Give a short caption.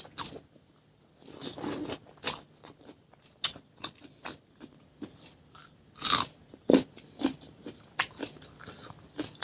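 Close-miked chewing and crunching as a person eats a rice meal by hand: irregular bites, with sharper crunches scattered through and softer chewing between them.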